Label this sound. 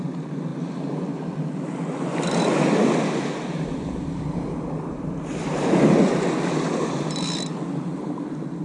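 sea waves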